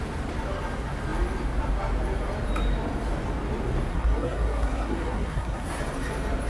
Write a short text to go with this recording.
Panelaço contra o presidente Jair Bolsonaro. Gravado com Zoom H4N - microfones internos - 90º XY. Pot-banging protests against president Jair Bolsonaro. Recorded with Zoom H4N - built-in mics - 90º XY.